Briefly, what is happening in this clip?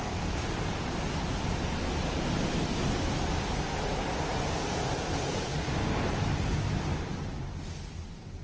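Tammermatic T700 rollover car wash in its brush wash stage: rotating wash brushes swishing over the car amid spraying water, a dense steady wash of noise.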